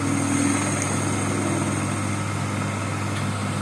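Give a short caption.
Electric wood lathe running with a steady hum.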